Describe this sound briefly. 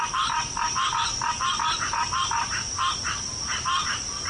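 A chorus of frogs.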